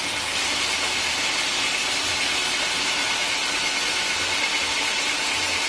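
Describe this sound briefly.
Band sawmill running and sawing a log lengthwise into a board: a steady whirring hiss with a constant high whine, unbroken throughout.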